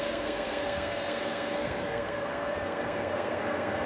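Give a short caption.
Metal lathe cutting a thread along a long steel rod under flood coolant: a steady machine whine over the hiss and splash of coolant and the cut.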